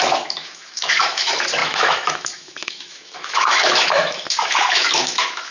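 Water splashing and sloshing in a bathtub as hands scoop and rub water over a wet toy poodle puppy's coat, in several bursts with short lulls between.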